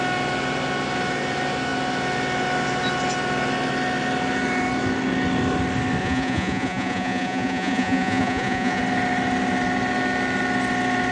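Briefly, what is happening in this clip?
John Deere 2038R compact tractor's three-cylinder diesel engine running steadily under load while pulling a two-bottom plow through the soil.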